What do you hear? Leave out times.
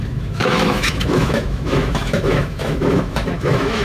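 Snow shovel blade scraping across the pavement.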